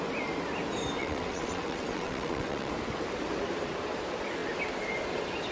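Outdoor ambience: a steady rushing noise, with a few faint bird chirps about half a second in and again near the end.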